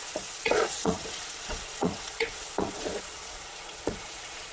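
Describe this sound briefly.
Chopped onion and cumin seeds frying in oil in a karahi with a steady sizzle, while a wooden spatula scrapes and knocks against the pan as they are stirred.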